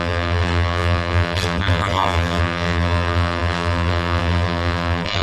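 Float bowl being fitted onto a Honda N600/Z600 carburetor body: a few light metal clinks about two seconds in, then one sharp click and a fainter one near the end.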